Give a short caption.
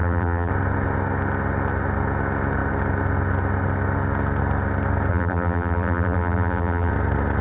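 Paramotor engine and propeller running steadily in flight, loud and close, with an even, unchanging pitch.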